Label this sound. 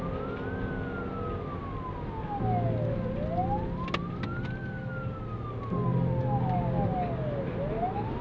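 siren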